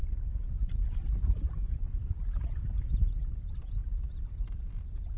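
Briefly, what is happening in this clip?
Canoe being paddled on a river: paddle strokes dipping and splashing, with scattered light clicks, over a low rumble of wind on the microphone.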